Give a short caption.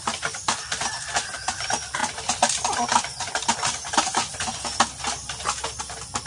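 Rhode Island Red hens clucking softly as they crowd together, with many quick taps and scratching throughout as they peck at the ground and feed.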